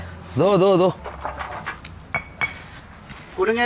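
A voice speaking or calling out briefly, with a few light knocks and clinks in the pauses, and more speech starting near the end.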